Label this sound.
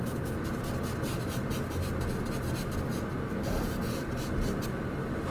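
charcoal drawing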